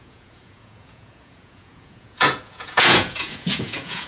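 A hide-glued wooden joint giving way under load: a sharp crack about halfway through, a louder crack a moment later, then wooden knocking and rattling as the plywood lever arm swings loose.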